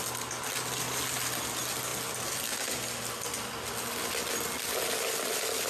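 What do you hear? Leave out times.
Shark Navigator upright vacuum running over a shag rug, its motor humming steadily while it sucks up a gritty glitter-and-sequin mix that crunches and rattles up into the machine in dense, constant clicks.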